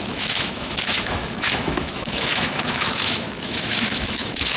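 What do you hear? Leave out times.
Thin Bible pages being leafed through on a lectern.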